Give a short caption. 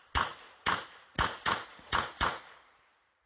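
Revolver fired rapidly during a competition stage.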